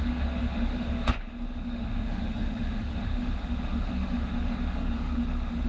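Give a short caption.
Helicopter engine and rotor running on the deck after landing, heard from inside the cockpit: a loud, steady low drone with a stack of engine tones.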